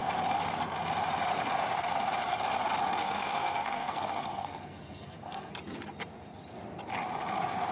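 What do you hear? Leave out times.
Muddy plastic toy vehicles pushed by hand over gritty concrete: their wheels roll with a steady whirring grind.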